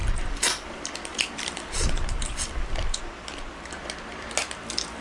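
Close-miked eating sounds: a run of irregular small clicks and crinkles from fingers handling food and a small packet, with chewing.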